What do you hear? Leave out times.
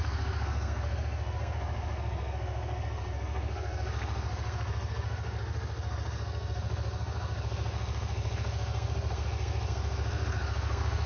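Honda VTR250's 250 cc V-twin engine idling steadily, with no revving.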